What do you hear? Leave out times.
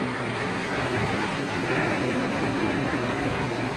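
Surf washing onto a sandy beach: a steady rush of waves that swells and eases gently.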